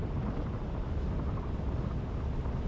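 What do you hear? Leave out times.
Wind buffeting the microphone: a loud, steady low rumble and rush.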